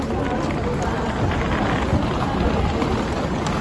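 Busy pedestrian street ambience: footsteps and the steady roll of a wheeled suitcase on the paving, with voices of passers-by in the background.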